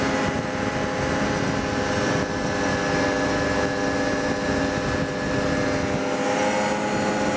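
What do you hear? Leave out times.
Snowmobile engine running under way.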